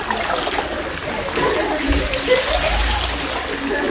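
Hot-spring water trickling steadily into an open-air bath, with light splashing as a hand dips into the water to test its temperature.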